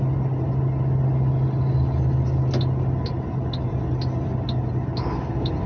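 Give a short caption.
Engine and road noise of a vehicle driving in highway traffic: a steady low hum.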